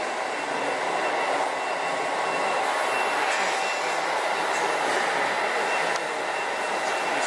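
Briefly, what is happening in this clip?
Steady, echoing din of a large hall where radio-controlled model trucks are driving, with the whirr of their electric running gear and a few faint clicks.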